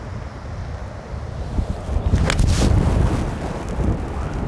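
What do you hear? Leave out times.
Wind rumbling on the microphone.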